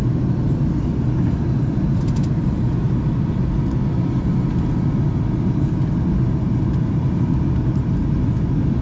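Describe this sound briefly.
Steady low drone of a jet airliner heard inside the passenger cabin: engine and airflow noise during the descent.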